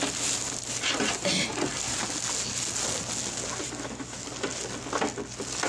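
Plastic wrapping rustling and crinkling as a humidifier's plastic housing is handled, with several short knocks of plastic on plastic, the sharpest near the end.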